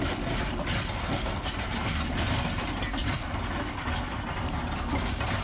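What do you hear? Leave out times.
Caterpillar D11N bulldozer ripping rock with its rear ripper shank, its V8 diesel running steadily under load. Many sharp knocks and cracks of rock and steel tracks sound over it throughout.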